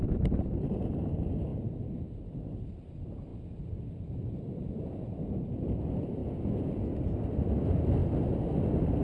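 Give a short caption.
Wind buffeting the microphone at an open car window while driving slowly, over the car's road noise.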